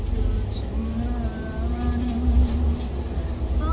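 Steady low rumble of a moving bus heard from inside the cabin, with a person's voice holding one long wavering note for about two seconds in the middle.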